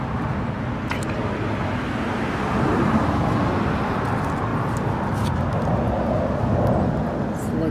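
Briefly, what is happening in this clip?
Steady street traffic noise from cars driving past.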